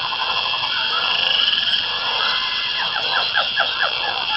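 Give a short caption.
Dense chorus of animal calls.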